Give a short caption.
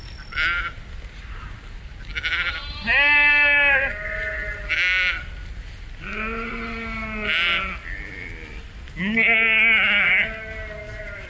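Several sheep in a grazing flock bleating, one after another.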